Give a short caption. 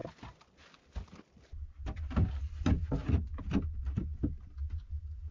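Rough-sawn wooden boards clattering and knocking as they are lifted, carried and stood against a log wall, with runs of sharp knocks.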